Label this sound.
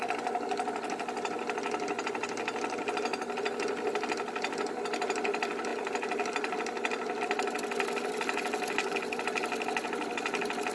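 drill press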